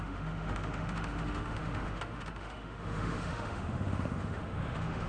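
Steady engine hum and road noise from a moving road vehicle in street traffic, with a few sharp clicks near the start and about two seconds in.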